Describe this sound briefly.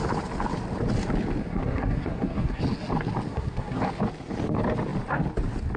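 Electric mountain bike (Specialized Turbo Levo) riding fast down a rocky trail: tyres crunching over stones and dry leaves, with a continuous rattle of the bike and frequent knocks.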